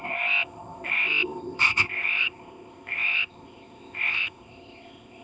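American green tree frog calling: five short, nasal calls about one a second, with two sharp clicks among them, over a faint steady drone. The calling stops about three-quarters of the way through.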